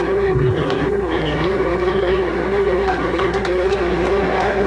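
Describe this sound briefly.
A steady hum with one constant tone over a noisy hiss.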